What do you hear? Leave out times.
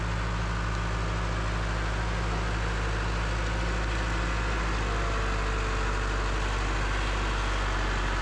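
International Hydro tractor's diesel engine running steadily, its pitch rising and falling a little.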